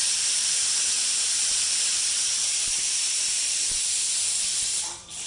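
Pressure cooker letting off steam through its weight valve, the whistle that shows the cooker has come up to pressure. It is a loud, steady hiss that starts suddenly and cuts off about five seconds in.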